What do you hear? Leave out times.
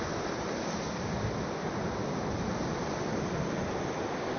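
Whitewater rapids rushing and churning around a river raft, a dense steady roar of water with wind buffeting the camera microphone.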